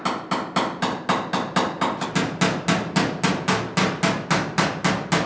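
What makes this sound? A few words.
hammer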